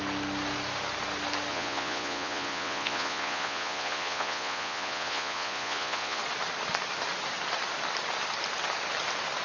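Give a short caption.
Steady pouring rain, with drops pattering on the camouflage fabric of a pop-up ground hide.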